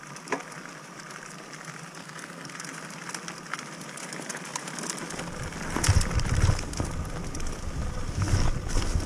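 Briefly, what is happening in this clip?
Mountain bike riding fast down a dirt forest trail: wind buffeting the camera microphone, tyres crunching over the dirt, and the bike knocking and rattling over bumps.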